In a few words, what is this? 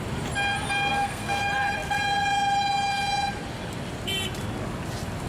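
vehicle horn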